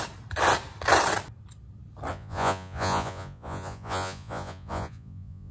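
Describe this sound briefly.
Knife spreading butter on crisp toast.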